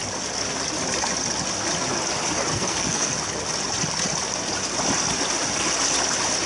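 Sea water splashing and rushing steadily past the hull of a moving boat.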